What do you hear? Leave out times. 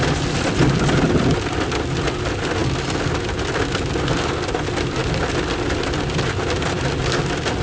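Rain pattering steadily on a vehicle's roof and windshield, heard from inside the cab, over a constant low rumble.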